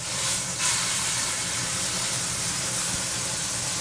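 Pork tenderloin sizzling as it sears in olive oil in a hot pan, the sizzle getting louder about half a second in, over a steady low hum.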